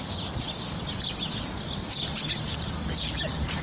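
Small birds chirping in the trees, many short high chirps one after another, over a low steady hum.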